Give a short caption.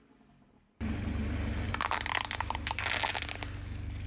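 A car tyre rolling over and crushing objects, heard as a run of sharp crunches, cracks and crackles of breaking plastic and shell, in several separate takes. A steady low engine rumble runs under most of the takes.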